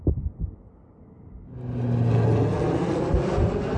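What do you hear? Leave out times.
Low wind rumble on the microphone with a few short thumps.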